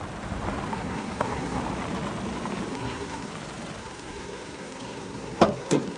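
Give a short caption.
Toyota Vitz's 1KR three-cylinder petrol engine idling steadily.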